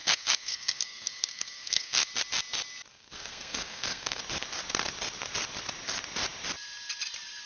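Crackle of arc welding on steel caster brackets: rapid, irregular clicks over a hiss, breaking off briefly about three seconds in and fading near the end.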